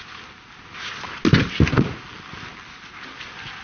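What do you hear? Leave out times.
Dry deadwood being handled in deep snow.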